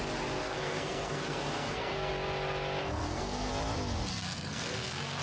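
Race-truck engines revving hard at racing speed, their pitch climbing and dropping several times as they accelerate and back off.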